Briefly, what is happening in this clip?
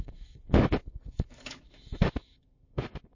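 Metal clicks, clinks and knocks of a screwdriver and screw working in a printer's sheet-steel chassis.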